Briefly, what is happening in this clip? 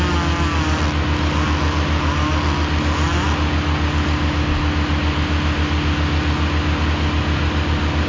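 An engine idling steadily with a low, even hum.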